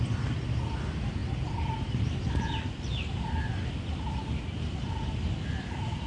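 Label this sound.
bird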